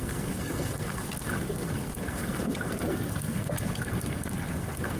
Vinišće, Kroatien - Vinišće - quay wall
Vinišće - quay wall. [I used an MD recorder with binaural microphones Soundman OKM II AVPOP A3]
Vinišće, Croatia, 16 August 2008